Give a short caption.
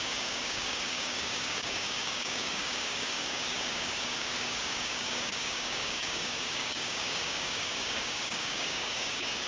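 Electric motor and propeller of a Multiplex Heron RC glider running under power in a climb, heard from the onboard camera. The prop wash and airflow over the microphone make a loud, steady rushing noise.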